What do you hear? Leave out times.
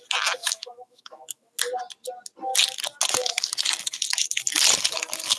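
Plastic trading-card pack wrappers torn open and crumpled by hand.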